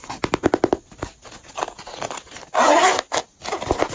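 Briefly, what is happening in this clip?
Glossy slime being mixed and worked by hand, giving off rapid sticky clicks and pops.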